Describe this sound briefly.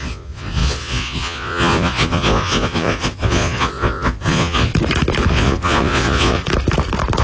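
A metal spoon stirring thickening hand-soap and toilet-paper slime in a plastic tub.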